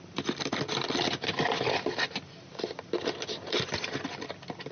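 Cardboard parcel being cut open: a small tool scraping and slitting along the packing tape, with the box crinkling and knocking in the hands in a run of irregular scratches and taps.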